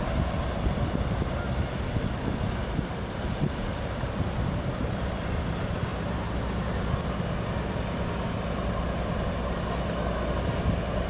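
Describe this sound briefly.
Wind buffeting the microphone over a steady low rumble of ship engines as a harbour tug tows a Great Lakes freighter upriver.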